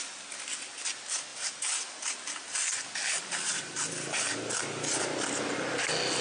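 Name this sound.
hand sowing seeds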